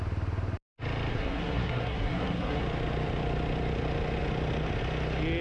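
Motorcycle engine running steadily while riding at cruising speed, with wind noise on the microphone. About half a second in, the sound cuts out to silence for a moment, then resumes steadier.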